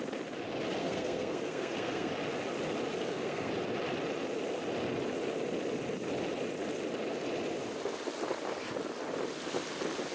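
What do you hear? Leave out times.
Wind buffeting the microphone over the wash of small waves on the shore.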